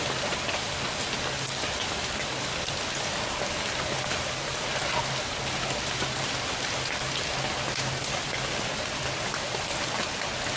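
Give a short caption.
Light rain falling steadily, heard from inside a hunting blind, with scattered sharp ticks of single drops landing.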